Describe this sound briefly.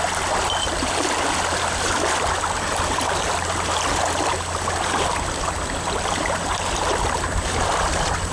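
Small waves lapping at a lakeshore in a steady wind, with wind rumbling on the microphone.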